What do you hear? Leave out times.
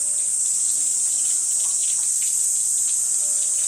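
Steady, high-pitched drone of a summer insect chorus, unbroken and even in level.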